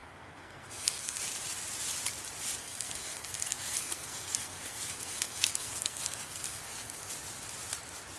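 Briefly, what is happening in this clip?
Dry grass rustling and crackling as hands rub, twist and tear it into a tinder bundle.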